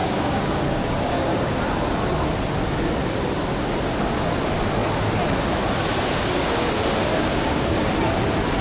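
Steady hubbub of a busy indoor shopping mall: an even wash of noise with faint distant voices, the hiss growing brighter about five and a half seconds in.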